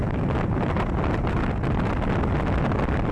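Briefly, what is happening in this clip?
Steady, loud wind rush on the microphone of a phone held out from a moving motorcycle, with the bike's running noise underneath.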